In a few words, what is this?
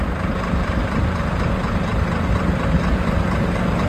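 truck engine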